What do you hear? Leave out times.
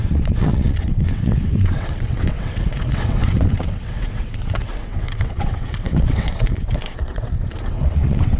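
Wind buffeting the camera microphone as a Transition Patrol mountain bike descends dirt singletrack at speed, tyres running over dirt and rocks, with frequent clicks and rattles from the bike.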